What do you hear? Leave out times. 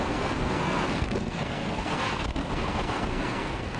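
Hurricane-force wind blowing hard and steadily with wind-driven rain, the gusts buffeting the microphone.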